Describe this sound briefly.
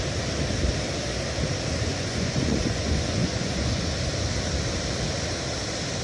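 Steady rush of the Pykara River's white water tumbling over rock shelves and rapids.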